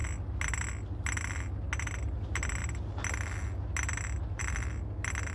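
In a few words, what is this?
glass bottles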